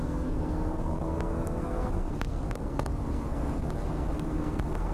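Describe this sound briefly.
Motorcycle engine running at a steady cruising speed, heard from the bike it is on, with a low wind rumble on the microphone.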